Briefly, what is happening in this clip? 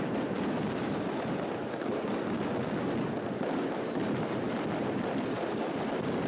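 Dense, unbroken barrage of firecracker explosions, as in a Valencian mascletà daytime pyrotechnic show.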